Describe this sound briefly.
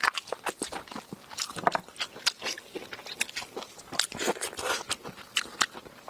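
Close-miked eating of saucy braised meat: irregular bites, wet chewing and lip smacks with sharp clicking noises in between.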